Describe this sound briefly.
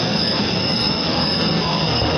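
Night insect chorus.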